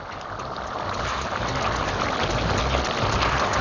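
Pot of macaroni and sausage in hot water boiling hard on high heat, a steady bubbling hiss that grows louder, while the pasta soaks up the water.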